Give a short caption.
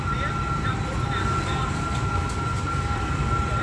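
Railway level-crossing warning alarm sounding steadily, with the engines of motorbikes passing close by.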